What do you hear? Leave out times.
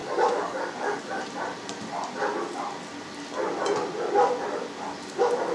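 A pet animal making many short, repeated pitched calls, over and over.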